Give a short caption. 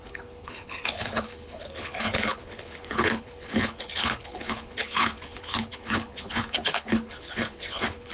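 Thin ice crackling and crunching close to the microphone as it is bitten and snapped apart by hand, in many quick, irregular cracks.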